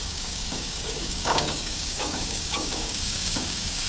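Raw elk burger patties sizzling on a hot grill grate as they are laid down one after another, a steady high hiss with a few brief soft sounds as patties go down.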